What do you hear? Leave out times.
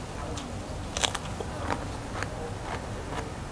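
Close-up eating sounds: chewing, with irregular sharp clicks of chopsticks against the steel tray of noodles.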